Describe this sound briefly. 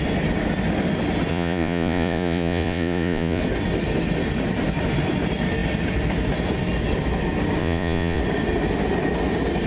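Freight train's covered hopper cars rolling past close by: a loud, steady rumble of steel wheels on rail, with faint thin high squealing tones above it.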